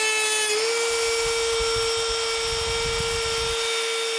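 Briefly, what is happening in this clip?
Dremel rotary tool with an abrasive cut-off wheel running at a steady high whine while cutting through a steel-coil throttle outer cable, its pitch sagging slightly now and then as the wheel bites.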